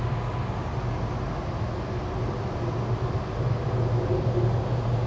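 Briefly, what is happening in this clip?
Sydney Metro Northwest driverless train running through a tunnel, heard from inside the front car: a steady low hum under the rumble of wheels on rail.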